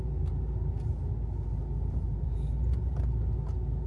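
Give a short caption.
Steady low engine and road rumble heard inside the cabin of an old camper van driving at low speed.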